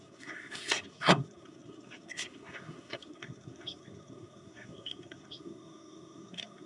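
Old, worn paper book being handled and its pages turned: soft paper rustles and a few sharper crackles, the loudest about a second in and another near the end.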